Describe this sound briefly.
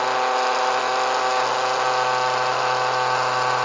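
Small DC motor from a toy car, with an eccentric weight on its shaft sized just right, buzzing steadily and shaking a 3D-printed drawing platform that stands on felt-tip pen legs on paper. The buzz dips briefly a few times, about a fifth and half way through.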